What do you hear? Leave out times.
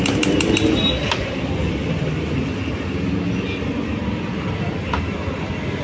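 A motor runs steadily underneath everything.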